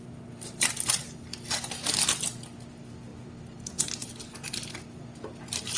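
Foil wrappers of individual cream cheese portions being torn and peeled open by hand, crinkling in several short bouts.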